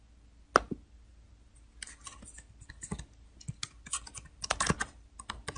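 One sharp click about half a second in, then a run of computer keyboard keystrokes at an uneven pace: typing on a PC keyboard.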